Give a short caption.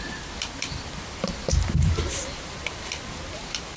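Newborn Chihuahua puppies suckling at their mother's teats: faint, irregular small clicks and smacks scattered throughout.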